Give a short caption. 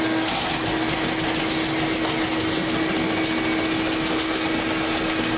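High-power vacuum cleaner running steadily on a dryer vent's transition hose, a constant hum under the rush of air.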